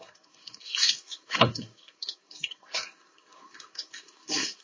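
Dishes being washed by hand in a kitchen sink: water splashing and dripping, with irregular knocks and clinks of crockery, the loudest about one and a half seconds in.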